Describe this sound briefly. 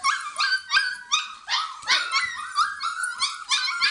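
A litter of five-week-old Border Collie puppies yapping and whining together.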